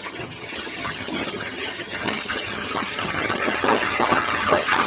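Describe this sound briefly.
Whole pork leg (pata) deep-frying in hot oil: a steady sizzle full of small crackles that grows louder.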